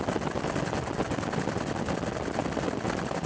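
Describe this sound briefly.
Helicopter in flight, heard from inside the cabin: a loud, steady, rapid chop of the rotor blades over engine and wind noise.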